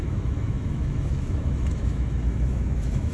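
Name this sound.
car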